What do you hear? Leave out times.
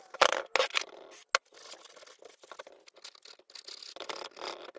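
Stripped Vespa Rally 200 engine crankcase and tools handled on a workbench: a series of knocks and clicks.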